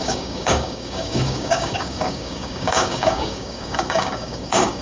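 Plastic push-pin fasteners of an Intel stock CPU cooler clicking as they are pressed into the motherboard holes: three sharp clicks about two seconds apart, with a few fainter ticks between. Each click is the sign of a pin locking into place.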